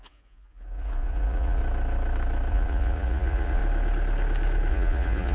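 Ford Transit van's engine running as the van pulls away, heard loud and close from beside the van, coming in about half a second in with a strong deep hum.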